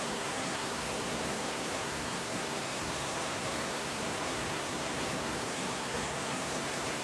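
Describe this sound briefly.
Barron Falls in full flood: a steady, unbroken hissing rush of heavy water pouring over the falls.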